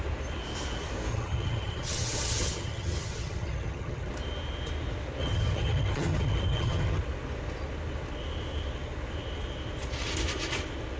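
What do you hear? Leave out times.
Distant Wheelock fire alarm horns sounding the temporal-three evacuation pattern: three short, high-pitched beeps.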